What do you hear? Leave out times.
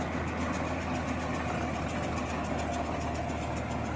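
Farm tractor engine running steadily, driving a small round straw baler.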